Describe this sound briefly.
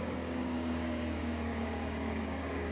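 A truck's diesel engine running steadily, with two sharp clicks. After a cut, the louder sound of road traffic with a cargo truck passing.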